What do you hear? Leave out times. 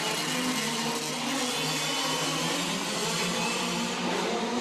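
Several 1/5-scale radio-controlled short-course trucks racing, their two-stroke petrol Zenoah engines constantly revving up and down over one another, heard in a large indoor hall.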